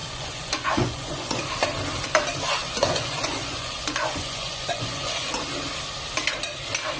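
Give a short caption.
Tofu and broccoli sizzling in a non-stick wok while a metal spatula stirs and turns them, scraping and tapping the pan at irregular moments over a steady frying hiss.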